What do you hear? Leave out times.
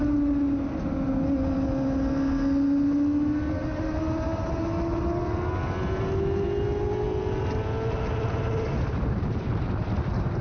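Onboard engine of a litre-class sport motorcycle at track speed: its note sinks as the bike slows.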